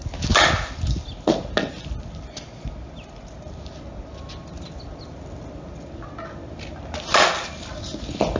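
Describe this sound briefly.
Softball bat striking softballs off a batting tee.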